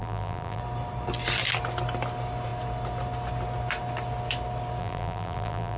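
Brief rustle of a plastic bag of frying powder being handled about one and a half seconds in, then two sharp ticks as the powder is shaken out over the mushrooms, over a steady hum.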